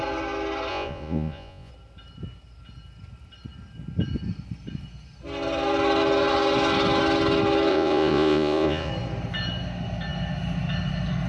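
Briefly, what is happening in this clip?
Union Pacific diesel freight locomotive horn sounding a series of blasts, long ones with a shorter one between, over the growing rumble of the approaching engines.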